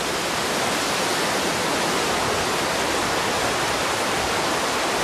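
Whitewater river rapids rushing, a steady noise of churning water.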